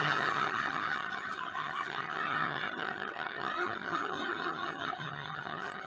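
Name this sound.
laughter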